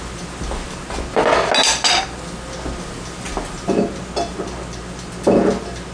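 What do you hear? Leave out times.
Eggs and onions sizzling in a hot cast-iron skillet, with scrapes and taps of a spatula as the eggs are turned.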